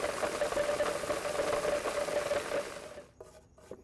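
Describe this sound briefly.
Countertop blender running at full speed, grinding allspice berries, garlic, habanero peppers and green onion into a jerk seasoning paste.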